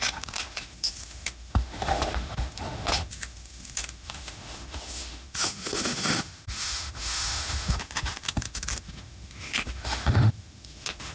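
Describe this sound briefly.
Close-up journaling and sticker-crafting sounds: metal tweezers tapping and clicking, and paper stickers and a small plastic sequin box being handled, in many short irregular clicks, crinkles and rustles with a few longer tearing swishes as stickers are peeled.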